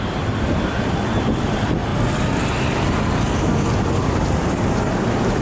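Steady city street traffic noise: a continuous wash of passing cars and other road vehicles.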